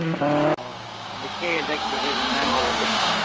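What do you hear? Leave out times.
Rally car engines, several cars in turn, revving hard as they brake into and accelerate out of a tight junction: the engine note climbs under acceleration, drops back at each gear change, and swells and fades as each car passes.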